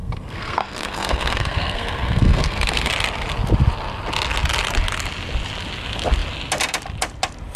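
Marbles rolling down orange plastic Hot Wheels track, a steady rolling rattle, with a quick run of sharp clicks near the end as marbles knock together. Wind rumbles on the microphone underneath.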